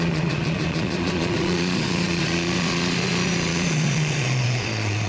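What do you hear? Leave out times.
Turbocharged diesel engine of a John Deere pulling tractor running hard at high revs as it hooks into the sled and starts its pull.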